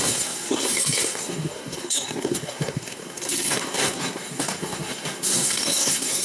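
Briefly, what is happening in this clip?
A small hammer tapping steel parts into cycloid reducer housings: irregular metallic clinks and knocks, with a faint steady hum underneath.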